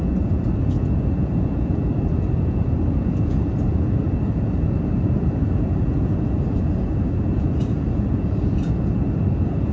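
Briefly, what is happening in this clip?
Steady low rumble of an Airbus A319's engines and rushing airflow heard from inside the passenger cabin during the descent.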